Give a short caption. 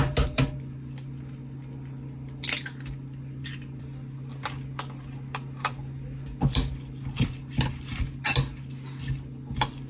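Kitchen prep: a knife chopping a cabbage on a wooden cutting board in quick runs of knocks.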